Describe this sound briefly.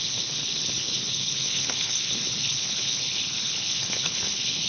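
Rattlesnake's tail rattle buzzing in a steady, unbroken high-pitched hiss: a defensive warning from a coiled, alarmed snake.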